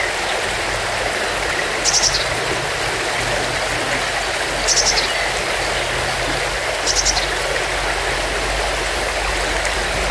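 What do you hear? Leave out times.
Shallow river water running steadily over its bed.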